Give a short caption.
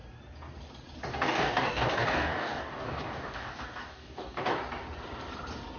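LiftMaster 81602 garage door opener running, lowering a Wayne Dalton 9100 sectional door: a steady motor hum under the rattle of the door travelling down.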